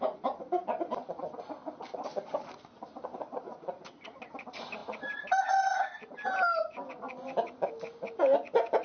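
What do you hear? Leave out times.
Penned game roosters clucking and calling continuously.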